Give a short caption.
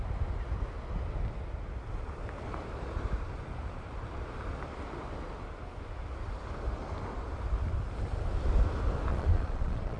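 Surf washing onto a sandy beach in slow swells of hiss.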